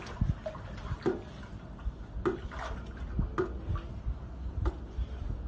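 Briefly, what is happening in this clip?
Swimming-pool water splashing and lapping as a long-handled pool brush is pushed through it.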